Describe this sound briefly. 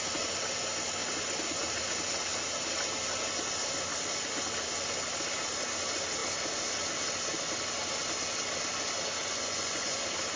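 Steady, even hiss with a few faint steady tones in it, unchanging throughout; no separate sounds stand out.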